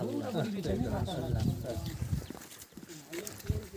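People talking in a group, voices overlapping.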